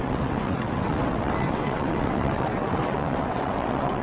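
Steady traffic and street noise, with faint irregular clicks throughout.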